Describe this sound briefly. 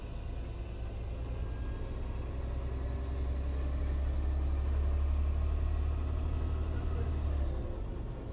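MCW Metrobus double-decker's diesel engine and drivetrain heard from inside the lower saloon while under way, with a whine that rises slowly in pitch.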